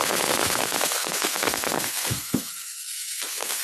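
Dense crackling static from a faulty microphone or audio feed, with no clear speech coming through. After about two seconds it thins out to a few scattered clicks and fades away.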